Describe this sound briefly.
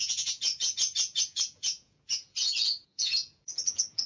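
Lovebirds calling in breeding condition ('birahi').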